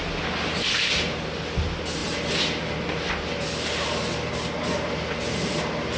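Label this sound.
paint sprayer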